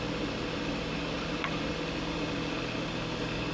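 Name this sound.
room tone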